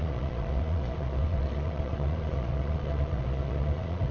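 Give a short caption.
Steady rumble and rush of airflow and engines inside the cockpit of a Bombardier Challenger 350 business jet on approach.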